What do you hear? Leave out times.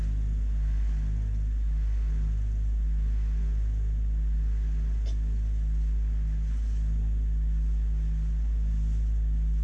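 Boeing 787-9 cabin noise with the GEnx-1B engines idling.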